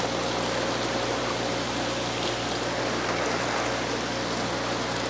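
Water pouring steadily from a PVC pipe manifold into styrofoam shipping boxes, a continuous splashing with a low steady hum beneath it. A single sharp tap near the end.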